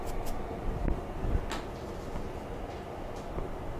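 Small brush scrubbing the iPhone logic board with quick, even strokes, about five a second, that stop about half a second in; then a single sharp knock about a second in and a faint tick.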